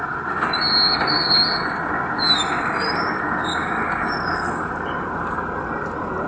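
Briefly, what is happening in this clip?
Steady rumble of a crane tow truck at work, with short high-pitched metal squeals as an overturned dump truck loaded with blocks is winched back onto its wheels.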